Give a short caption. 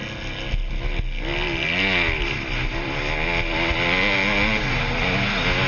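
Honda CRF150R's 150cc four-stroke single-cylinder engine ridden hard on a motocross track. Its pitch rises and falls again and again as the throttle is opened, closed and the gears change, over a steady rush of wind and noise.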